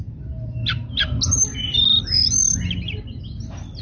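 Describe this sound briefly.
Caged blue flycatcher (tledekan, a Cyornis flycatcher) singing: phrases of high, quick whistled notes and rapid fluttering trills, repeated again and again with short pauses between them.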